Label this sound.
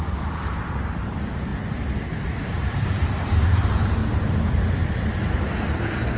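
vehicle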